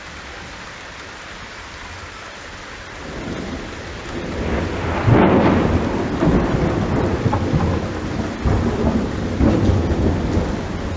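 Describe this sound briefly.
Torrential rain falling steadily.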